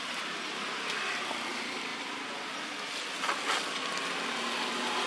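Steady outdoor background noise with a faint low hum like distant motor traffic, and two brief clicks about three and a half seconds in.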